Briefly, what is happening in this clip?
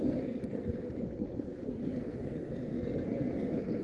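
Skateboard wheels rolling on an asphalt path: a steady rumble that swells and eases with speed.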